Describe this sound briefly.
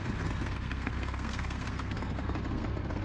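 A small fishing boat's motor running steadily at idle with a rapid chugging, over water splashing at the hull.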